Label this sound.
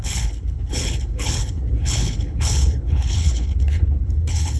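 marker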